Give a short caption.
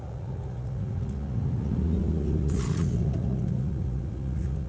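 A few light clicks of parts being handled.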